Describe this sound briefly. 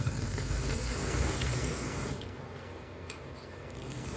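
Running gear of an HO-scale Athearn Blue Box SDP40 chassis with its large gray open-frame motor: a steady whirring hiss of motor and gears with the wheels on the rails.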